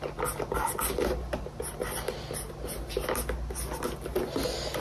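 Sharpie marker writing words in a run of faint, short, irregular scratching strokes.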